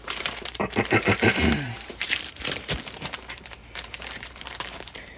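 Plastic food packaging crinkling and rustling as it is handled, in quick irregular crackles.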